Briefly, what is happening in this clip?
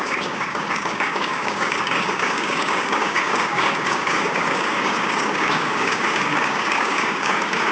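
Audience giving a long standing ovation.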